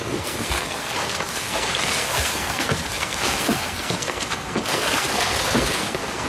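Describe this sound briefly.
River water splashing and lapping around men wading in it, with irregular small splashes over a steady wash of water and wind.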